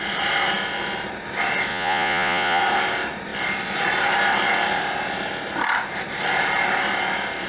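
Round-nose scraper cutting the end of a wooden pen blank spinning on a lathe, bringing it down to the bushing: a steady scraping rasp that swells and eases with each pass. One short sharp knock about five and a half seconds in.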